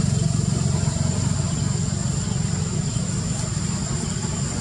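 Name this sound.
vehicle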